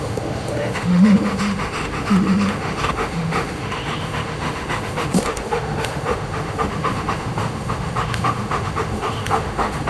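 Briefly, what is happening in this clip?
Golden retriever panting steadily close up, its mouth open and tongue out.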